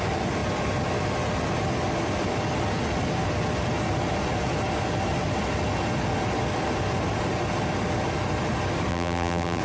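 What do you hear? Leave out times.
Helicopter heard from inside the cabin in flight: a loud, steady engine and rotor noise with a few steady whining tones.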